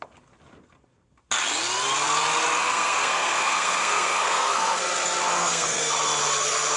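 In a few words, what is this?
angle grinder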